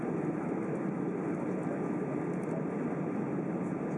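Steady cabin noise inside an Airbus A320 while it taxis, mostly the even hum of its jet engines at low taxi thrust.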